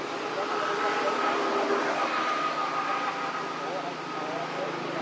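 Indistinct voices over a steady background hum.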